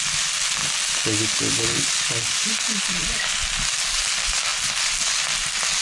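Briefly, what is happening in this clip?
Chopped cabbage frying in a black iron wok over a wood fire.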